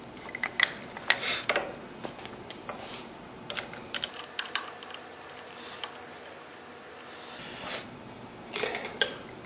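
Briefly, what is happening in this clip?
Scattered small clicks and knocks of plastic and metal parts being handled: a Harley-Davidson handlebar switch housing being fitted and shifted into position around the front brake master cylinder.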